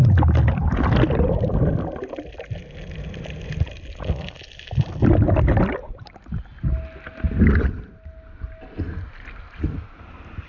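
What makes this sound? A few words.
water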